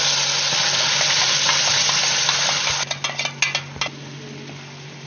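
Blended papaya paste poured into hot ghee in a nonstick pan, sizzling loudly as the wet paste hits the fat. After about three seconds it breaks into a short burst of crackles, then settles to a quieter sizzle.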